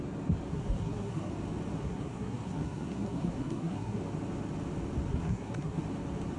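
A cat's dull thumps and knocks as it gets down and then claws a sisal-rope scratching post, over a steady low hum. The sharpest thump comes about half a second in, and a few more come around five seconds in.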